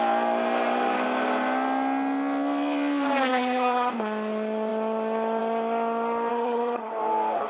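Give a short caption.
Hillclimb race car engines under hard acceleration, revving up and falling in pitch with each gear change as the cars pass.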